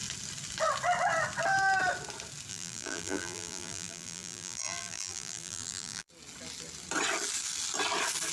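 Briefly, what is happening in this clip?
Chopped potatoes, beans and capsicum sizzling in a kadai as a wooden spatula stirs and scrapes them around the pan.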